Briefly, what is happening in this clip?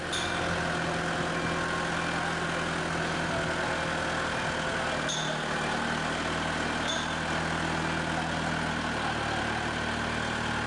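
Diesel engine of a 3-ton Detec forklift running steadily while it is used to pull a railway coach.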